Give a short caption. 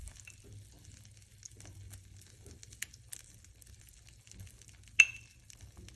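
Salmon fillets sizzling faintly in oil in a hot frying pan while jerk sauce is brushed over them.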